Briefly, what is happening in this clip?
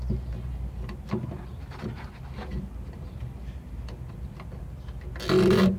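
Light plastic clicks and knocks of a car's dome-light housing and its wiring being handled and pressed into place.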